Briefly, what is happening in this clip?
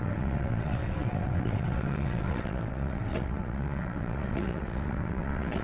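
Steady low rumble heard from inside a parked car.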